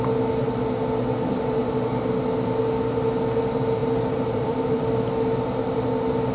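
A steady machine hum: one constant pitched tone with its overtone over an even hiss, unchanging throughout.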